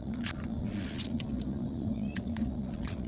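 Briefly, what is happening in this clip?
Groundhog crunching and chewing peanuts, a scatter of sharp crackling clicks over a steady low rumble.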